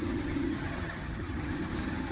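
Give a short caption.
BMW M440i xDrive Coupé driving at an even pace, its turbocharged inline-six holding a fairly steady note over a constant low rumble of tyre and road noise.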